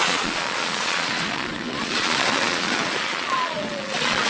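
Waves washing on lake water with wind buffeting the microphone, the noise surging and easing about every two seconds. A few faint gliding calls ride over it near the end.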